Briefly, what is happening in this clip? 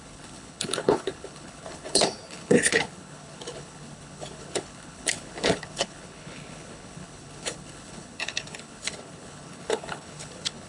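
Small brass padlock parts, a lock core and its key pins, being handled and set down, giving scattered light metallic clicks and taps.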